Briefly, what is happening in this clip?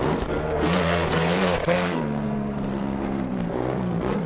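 Motocross dirt bike engine, heard from a helmet camera, revving up and falling back again and again as the rider works the throttle and gears around the track, with several stretches of loud rushing noise.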